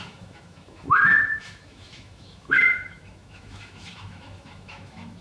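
Siberian husky puppy giving two short, high-pitched yelps about a second and a half apart, the first sweeping sharply up in pitch.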